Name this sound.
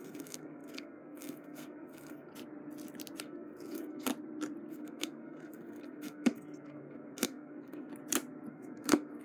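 slime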